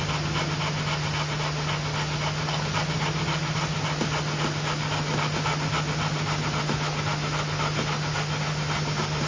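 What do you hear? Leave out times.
Flat-coated retriever mother panting steadily as she lies nursing her three-day-old puppies, over a low steady hum. A few faint clicks break in.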